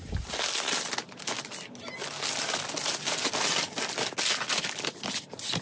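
Crinkling and rustling of a paper instruction sheet and packaging being handled and unfolded, with many small irregular crackles.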